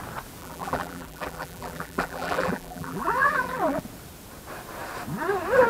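Two drawn-out pitched calls, each rising and then falling in pitch, the second longer and running out near the end. Before them come a few light knocks and rustles.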